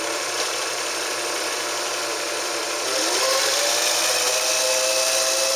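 Belvedere Japanese straight-stitch sewing machine's electric motor running with the hand wheel declutched, spinning the bobbin winder to wind a bobbin. It whirs steadily, then speeds up about two and a half seconds in with a rising whine.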